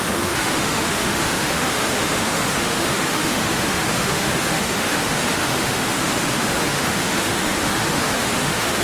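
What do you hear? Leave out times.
Steady, loud rush of a waterfall swollen by heavy rain, with muddy water pouring over rock ledges and running off in hillside streams.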